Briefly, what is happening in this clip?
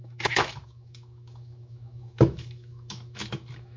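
Handling noise from a spincast fishing reel being reassembled by hand: scattered light clicks and taps of its metal and plastic parts.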